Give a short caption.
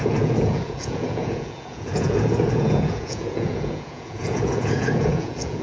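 Running rumble inside the cab of a suburban electric train moving slowly along flooded track.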